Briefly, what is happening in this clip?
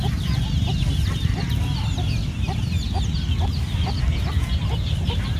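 Chickens clucking and other birds chirping over a steady low rumble.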